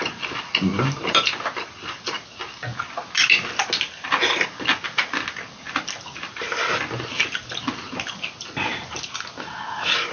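Chopsticks and metal spoons clicking against ceramic bowls, with chewing and slurping of spoonfuls of soup. The loudest slurp or clink comes about three seconds in.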